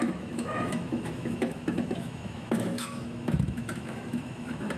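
Repeated clicks and metallic knocks as a screwdriver works on a magnetron and the magnetron is worked loose from a microwave oven's sheet-metal chassis, in a part swap for an oven that is not heating.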